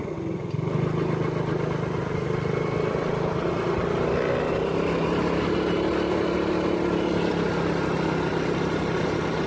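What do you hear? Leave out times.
A motor vehicle's engine running steadily, with road and wind noise.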